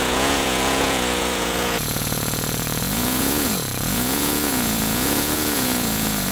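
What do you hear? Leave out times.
O.S. .30 four-stroke glow engine spinning a wooden propeller.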